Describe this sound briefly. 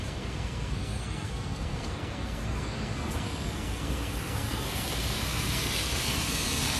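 Steady road traffic noise.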